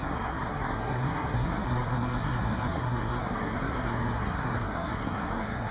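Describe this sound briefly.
Steady hum of distant traffic: a low, even rumble under a soft hiss, with no distinct events.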